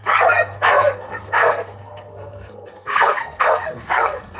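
Dog barking, about six short loud barks in two groups of three with a pause between them.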